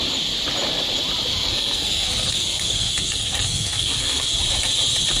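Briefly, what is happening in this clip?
Mountain bike riding fast along a dirt track, heard from the rider's own bike: a steady rumble of tyres and wind on the microphone, with scattered clicks and rattles from the bike and gravel. A constant high-pitched hiss sits over it.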